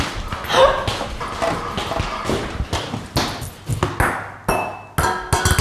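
A small game piece thrown onto a table, landing and bouncing with a few light knocks and a short high ping, under faint background voices.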